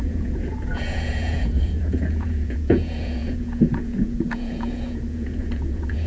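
Firefighter breathing through an SCBA mask regulator: a hiss with each breath, returning every two to three seconds, over a steady low rumble and a few scattered clicks and knocks of gear.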